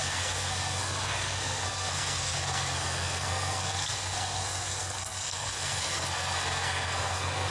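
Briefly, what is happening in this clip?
John Deere 6190R tractor's six-cylinder diesel engine running steadily while driving a FAE hammer forestry mulcher that shreds brush and debris.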